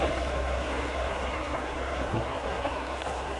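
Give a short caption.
Insects chirping.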